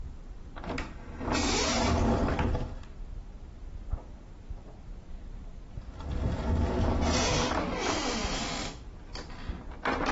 Sound effects > Other mechanisms, engines, machines
An indoors wooden, folding door, opening and closing many times. Recorded with Zoom H2.